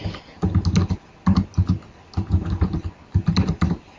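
Typing on a computer keyboard as a username and a password are keyed in: quick runs of key clicks with short pauses between them.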